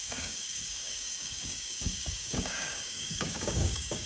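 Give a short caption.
Pliers gripping and twisting a rubber transmission cooler hose to slide it off its metal line.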